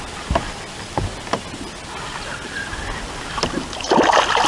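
A hooked fish splashing at the surface beside the boat near the end, a brief noisy splash. Before it, a few faint short knocks.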